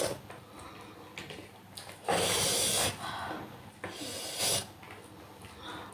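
A person breathing and sniffing through the nose while eating, three breaths: a short sharp one at the start, a longer one about one and a half seconds in, and another about three and a half seconds in.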